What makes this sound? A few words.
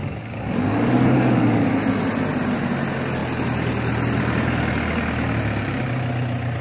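vehicle engine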